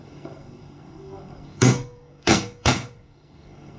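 Three sharp metallic strikes, the last two close together, each ringing briefly: a hand impact driver being hit to break loose the oil-pump screws on a Bajaj CT 100 engine crankcase.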